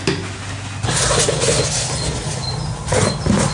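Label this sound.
water tap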